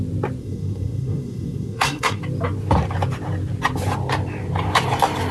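Scattered light clicks and taps of a hobby knife blade and plastic parts as the one-piece bomb doors used as masks are pried off a plastic model kit's weapons bay, the sharpest click about one and a half seconds in.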